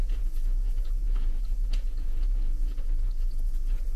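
Steady low hum filling a quiet room, with a faint click about two seconds in.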